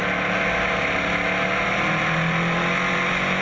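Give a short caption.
A crate modified race car's V8 engine running hard at racing speed, heard from inside the cockpit.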